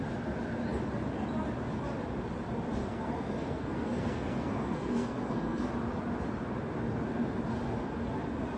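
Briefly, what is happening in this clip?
Shatabdi Express passenger coaches rolling past along a station platform as the train arrives: a steady rumble of wheels on the rails with a low hum under it and occasional clicks.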